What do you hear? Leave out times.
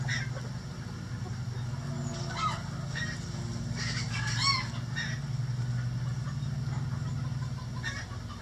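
Backyard chickens giving short calls several times.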